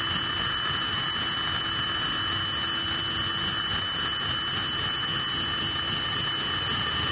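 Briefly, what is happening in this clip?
Military helicopter's turbine engine running on the ground, a steady high-pitched whine over a lower hum.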